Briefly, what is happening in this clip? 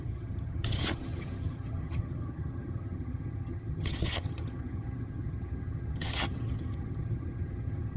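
Stick-welding electrode striking brief arcs on a thin-walled round steel pipe.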